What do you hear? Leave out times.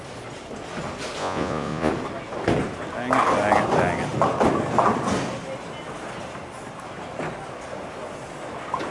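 Indistinct talk among people in a bowling alley, mixed with occasional thuds of bowling balls and pins.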